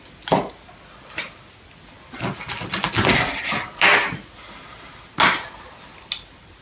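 A string of short knocks and scuffs as a skinned rabbit carcass and its pelt are handled on a wooden worktop. The loudest is a thump a little over three and a half seconds in.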